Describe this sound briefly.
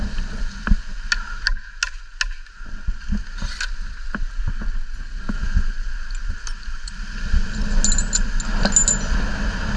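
Wind buffeting the microphone in gusts over a constant deep rumble.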